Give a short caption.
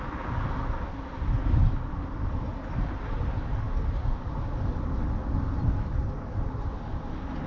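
Riding noise from a Sondors Fold X electric bike underway: wind buffeting the camera microphone and tyre rumble on the road, gusting up and down, with a faint steady whine underneath.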